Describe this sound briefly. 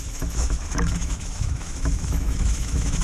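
Wind buffeting an action camera's microphone while riding a mountain bike down a muddy forest trail, mixed with tyre rumble on the dirt.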